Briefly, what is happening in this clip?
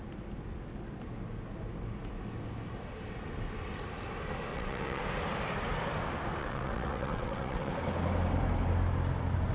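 Street traffic: a steady background of road noise.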